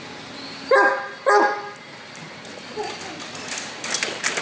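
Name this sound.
dog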